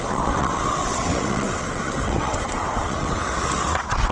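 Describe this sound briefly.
Wind rushing over the microphone of a cyclist riding along a road, mixed with road and traffic noise.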